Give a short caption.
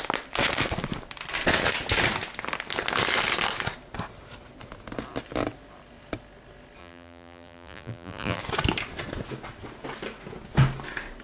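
Plastic food packaging crinkling and rustling as it is handled, in irregular bursts.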